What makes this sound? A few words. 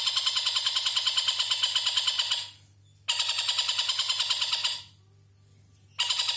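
dollarbird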